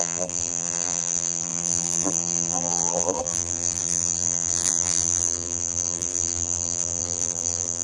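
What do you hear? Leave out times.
A few short clucks from backyard hens early on, over a steady high chirr of insects.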